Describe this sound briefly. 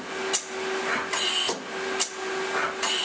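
Tool turret of a 2010 Mazak Quick Turn Nexus 200-II CNC lathe indexing from station to station.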